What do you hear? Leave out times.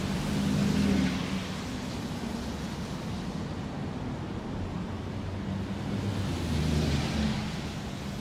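Thunderstorm.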